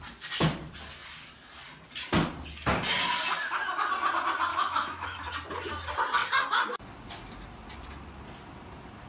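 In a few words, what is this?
demolition debris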